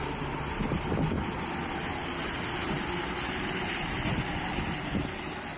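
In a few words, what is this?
truck engine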